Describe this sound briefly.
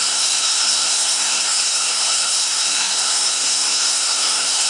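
Atlas Copco ZR90 VSD FF oil-free two-stage rotary screw air compressor running steadily: an even, loud hiss with a few steady high tones in it.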